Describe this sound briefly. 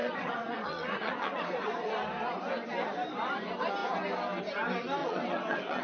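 Crowd chatter: many people talking at once in a busy room, a steady babble of overlapping voices.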